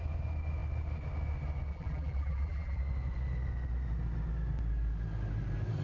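Motorcycle running at low road speed, heard from on the bike itself: a heavy, steady low rumble with a thin high whine that slowly falls in pitch as the bike eases off.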